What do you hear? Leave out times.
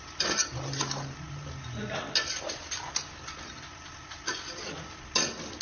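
Chicken frying in a thick masala in a pot, sizzling steadily while a wooden spatula stirs it, with a few sharp clacks of the spatula against the pot.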